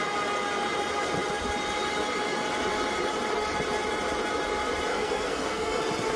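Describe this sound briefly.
Ride-on miniature work train rolling along its track.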